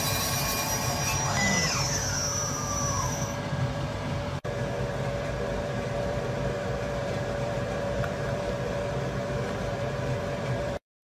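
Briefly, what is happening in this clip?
Small wood lathe running with a steady mechanical drone as a turning tool cuts a spinning wooden bead.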